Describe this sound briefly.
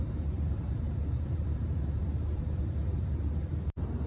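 Steady drone of an airliner in flight heard from inside the passenger cabin: engine and airflow noise, heaviest in the low end.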